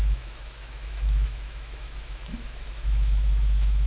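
A few faint computer-mouse clicks over a steady low electrical hum.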